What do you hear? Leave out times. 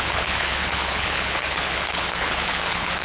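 Light rain falling on a wet hard surface: a steady, even hiss with many separate drop ticks scattered through it.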